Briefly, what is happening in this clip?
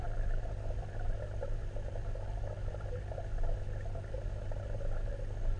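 Underwater pond ambience heard through a submerged camera: a steady low hum under a constant fine crackling, with no distinct single events.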